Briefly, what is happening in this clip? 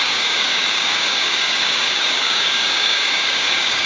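Handheld hair dryer running steadily: a rush of air with a steady high fan whine.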